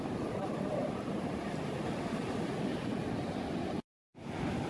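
Ocean surf breaking and washing up a sandy beach, a steady rush of waves. The sound cuts out completely for a moment about four seconds in, then the surf resumes.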